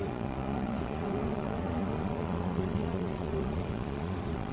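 Renfe Class S120 electric high-speed train running: a steady rumble with a low, even hum.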